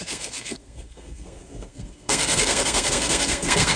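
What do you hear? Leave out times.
Cured resin pieces being sanded: several short bursts of scratchy rubbing on sandpaper and grinding from a small cordless rotary tool with a sanding bit, separated by pauses.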